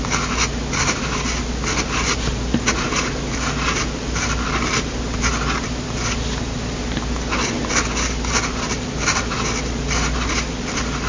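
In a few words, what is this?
fountain pen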